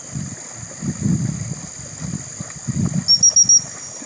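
Four quick, high pips on a gundog training whistle near the end, the loudest sound here; a rapid series of pips like this is the usual recall signal to a retriever in the water. Under it, a steady high drone of insects.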